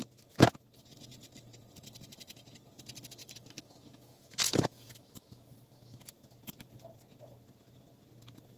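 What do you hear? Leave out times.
Pliers and hand tools clicking, knocking and scraping on the metal amplifier panel of an active speaker as the control knobs are pulled off and the panel is taken apart. The knocks come singly and irregularly.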